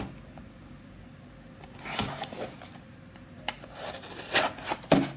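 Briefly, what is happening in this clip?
A small cardboard product box being opened and unpacked by hand, with its inner black foam insert handled.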